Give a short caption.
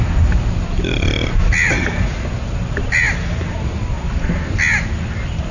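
A crow cawing over and over.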